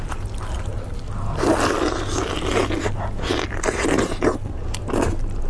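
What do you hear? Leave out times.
Close-miked eating: meat on the bone torn apart by hand.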